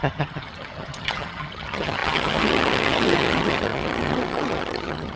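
Rushing river water as the canoe runs through a small riffle, an even hiss that swells about two seconds in and eases near the end.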